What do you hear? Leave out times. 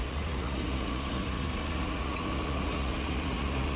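Husqvarna Norden 901's parallel-twin engine running at a steady speed along a gravel track, under heavy wind and tyre noise, with a few sharp ticks.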